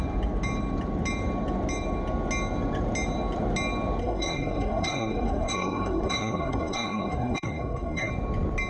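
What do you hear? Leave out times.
Six-axle, 1800-horsepower diesel-electric locomotive pulling away, its diesel engine running with a steady heavy rumble.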